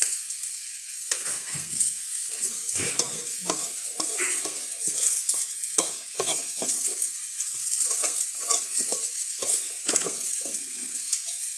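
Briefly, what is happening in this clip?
Metal spoon and knife scraping and clinking against a pan while stirring and scraping a sticky pinipig (pounded rice flake) mixture, many short strokes.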